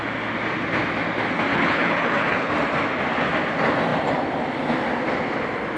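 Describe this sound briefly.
Steady road traffic on a multi-lane boulevard.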